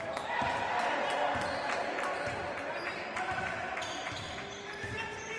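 Basketball bouncing on a hardwood court, with players calling out, echoing in a large gym.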